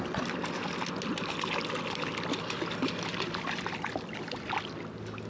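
A hooked trout splashing and swirling at the water's surface as it is reeled in toward the bank on a spinning rod, with many small, sharp ticks scattered through the splashing.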